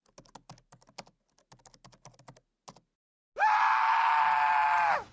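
Rapid, irregular clicking like typing on a computer keyboard for about three seconds, then a loud, high-pitched scream that swells in, holds for about a second and a half and drops off.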